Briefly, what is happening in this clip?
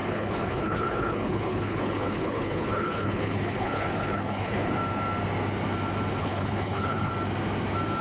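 Heavy diesel dump truck and asphalt paver engines running.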